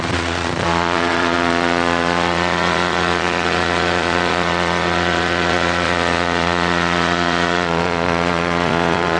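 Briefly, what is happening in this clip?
Vittorazi Moster 185 paramotor engine, a single-cylinder two-stroke, running steadily under power.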